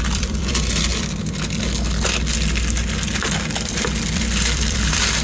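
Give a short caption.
Thin artist tissue paper rustling and crinkling as hands press and rub it down over an inked gel printing plate with vines beneath it.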